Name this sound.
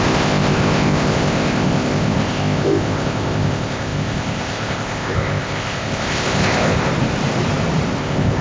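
wind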